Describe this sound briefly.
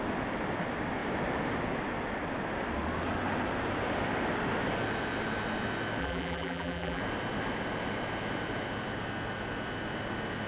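An FPV model aircraft in flight, heard from on board: a steady rush of air over a propeller-driven motor's hum.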